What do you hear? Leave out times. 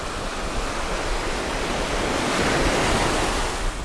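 Small ocean waves breaking and washing up the beach.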